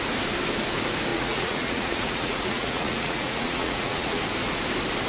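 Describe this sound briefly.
Rushing water of a forest stream and waterfall, a steady unbroken sound.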